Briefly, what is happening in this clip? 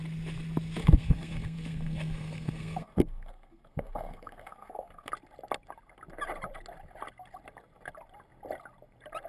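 Water rushing and splashing past a board-mounted action camera towed behind a motorboat.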